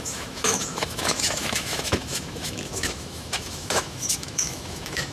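Quest folding camp chair being unfolded and set up: a string of faint clicks and knocks from its metal frame as the legs and seat open out, about one every second or less.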